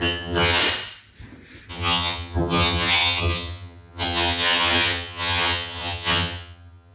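Metal knives and forks clattering together as they are gathered up, with clinks of crockery among them; a string of irregular clatters that stops about a second before the end.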